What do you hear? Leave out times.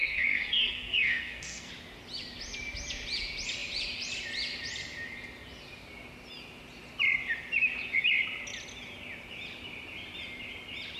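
A chorus of small birds chirping and twittering.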